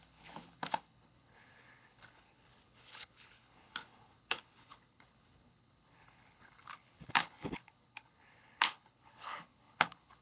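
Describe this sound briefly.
Plastic Blu-ray cases being handled and opened: scattered short, sharp clicks and snaps of the cases, with faint rustling of plastic wrapping between them.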